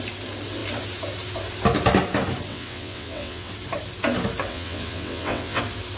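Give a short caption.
Chicken, onion and garlic frying in oil in a nonstick frying pan, a steady sizzle, while a wooden spatula stirs and scrapes, knocking irregularly against the pan.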